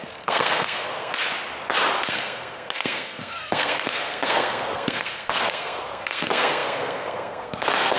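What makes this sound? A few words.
fireworks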